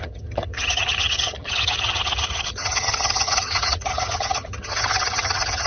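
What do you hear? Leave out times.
A small piece of sandpaper rubbed by hand over the corroded, pitted magnets inside an e-bike hub motor's rotor, cleaning the corrosion off them.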